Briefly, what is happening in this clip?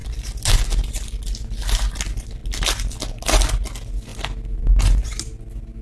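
Foil wrapper of a 2021 Topps Inception baseball card pack being torn open by hand, a series of short rips and crinkles.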